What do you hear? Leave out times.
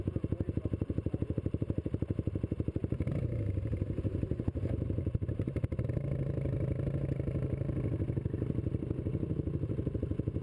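Yamaha Riva scooter engine idling with an even, rapid putter.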